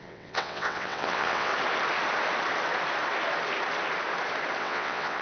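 Audience applauding, starting suddenly about half a second in and going on steadily.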